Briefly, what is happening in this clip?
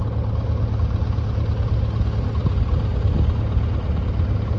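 An engine running steadily at low revs, with a constant low rumble and no change in level.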